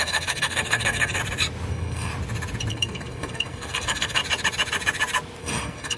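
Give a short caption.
Hand checkering tool cutting the lines of a diamond pattern into a 1911 pistol grip panel: a long run of short rasping strokes, each a quick rattle of fine ticks, with brief pauses between them. A faint steady hum sits underneath.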